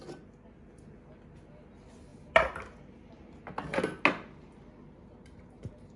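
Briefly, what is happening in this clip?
Knocks and clatter of a Thermomix's stainless steel mixing bowl being handled and lifted out of the machine.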